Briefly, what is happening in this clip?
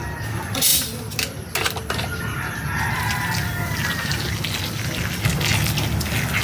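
A chicken clucking in the background, with a few sharp clicks.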